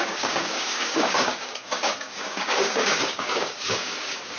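Cardboard box and lid being handled: rustling and scraping cardboard, with a sharp knock about a second in.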